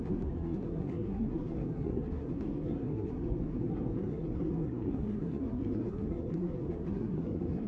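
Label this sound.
airliner cabin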